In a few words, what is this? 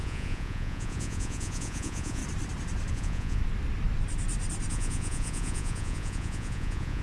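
marker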